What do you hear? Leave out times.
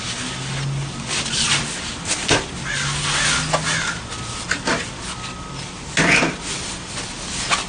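Canvas cloth rustling as it is folded and pressed over a stretcher-bar corner.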